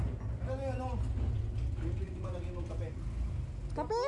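A steady low rumble with faint talking over it.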